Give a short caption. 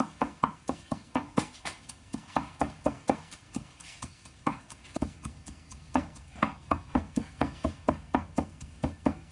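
Cleaver chopping garlic on a round wooden chopping block.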